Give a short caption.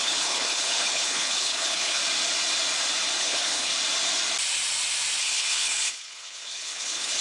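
Loud, steady hiss of steam escaping from BR Standard 'Britannia' 4-6-2 no. 70013 Oliver Cromwell standing at the platform, venting from its cylinder drain cocks and above the boiler.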